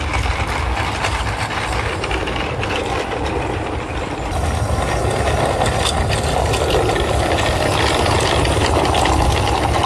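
Model diesel locomotive (a modified Roundhouse Hercules) running along garden-railway track with its skip wagons. It makes a steady mechanical running sound with many light clicks and rattles. The sound grows louder about four and a half seconds in as the train comes close.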